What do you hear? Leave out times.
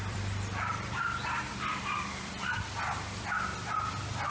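A dog barking repeatedly in two runs of short barks, over a steady low hum.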